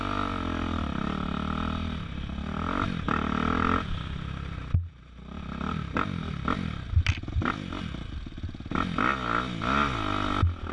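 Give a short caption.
Dirt bike engine being ridden hard, revving up and down over and over, with many sharp knocks and clatter from the bike as it bounces over rough ground.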